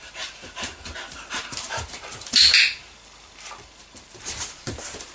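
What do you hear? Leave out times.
A dog panting, with three short, sharp clicks from a training clicker.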